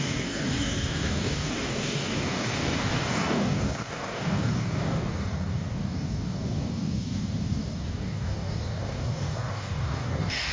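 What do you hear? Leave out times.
Jet engines of F/A-18 Super Hornet fighters running on an aircraft carrier flight deck: a loud, steady roar with a high whine on top.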